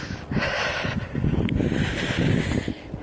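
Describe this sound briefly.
Wind buffeting the microphone in uneven gusts, a low rumble.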